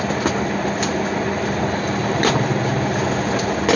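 Cardboard box being opened by hand: a few sharp snaps and creaks of the cardboard as its taped flaps are pulled apart, the loudest about two and a half seconds in. A steady background hum runs underneath.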